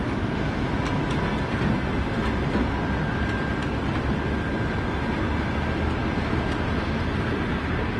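Russian Railways passenger coaches rolling past along the platform: a steady rumble of wheels on rail, with a few sharp clicks in the first seconds and a faint high steady tone above it.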